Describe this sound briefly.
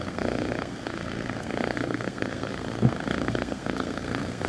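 Young grey-and-white tabby cat purring close up, in regular swells that rise and fall with its breathing.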